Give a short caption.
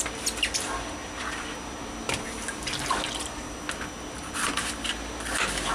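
Irregular knife taps on a wet plastic cutting board and small drips and splashes as chunks of bitter melon are moved into a glass bowl of water.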